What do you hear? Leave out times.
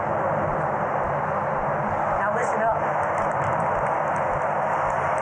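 A truck approaching through a road tunnel: a steady, loud rush of engine and tyre noise.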